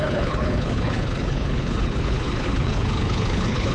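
City street traffic: a steady rumble of car engines close by, with faint voices of passers-by in the first second.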